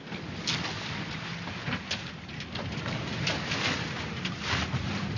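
Wind rushing over the deck of a sailing catamaran under way, with a few sharp clicks and knocks scattered through it, about one every second or so.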